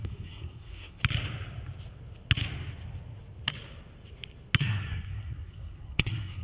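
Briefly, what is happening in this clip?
Football (soccer ball) being kicked back and forth between two players.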